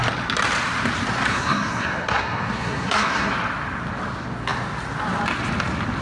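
Ice hockey play: several sharp clacks of sticks and puck, with the loudest knock about two and a half seconds in, over steady rink noise.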